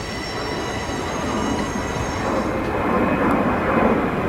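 Freight cars of a BNSF manifest train rolling past, their wheels squealing with a thin, high, steady whine that stops a little over halfway through. The rolling rumble of the cars goes on and grows somewhat louder near the end.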